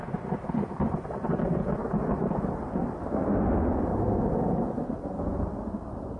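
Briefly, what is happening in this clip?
Thunder from an approaching thunderstorm.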